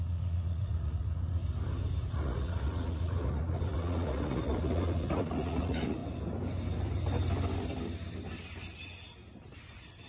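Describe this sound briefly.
Class 68 diesel-electric locomotive with its Caterpillar V16 engine drawing near and passing at speed, a low engine throb growing to its loudest as the locomotive goes by. Wheels squeal high and steady on the curve.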